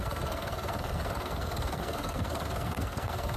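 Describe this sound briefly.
Massey Ferguson 6290 tractor's diesel engine running while driving a Krone Comprima CF 155 XC baler-wrapper.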